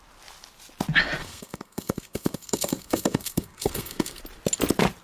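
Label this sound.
horse hooves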